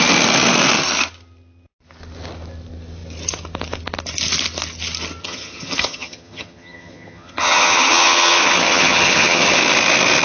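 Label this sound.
chainsaw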